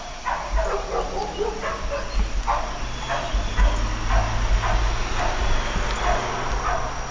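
Short animal calls repeated again and again, a few each second, with no words between them.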